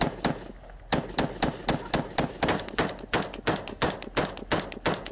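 Close-range rifle fire: sharp single shots in a steady run of about four a second, with a short break about a second in.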